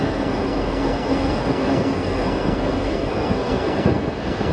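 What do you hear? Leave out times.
Freight train rolling past close by: wheels clattering over the rails.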